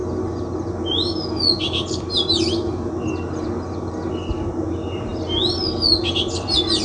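A songbird singing two similar short phrases of quick rising and falling chirps, about four seconds apart, over a steady low hum.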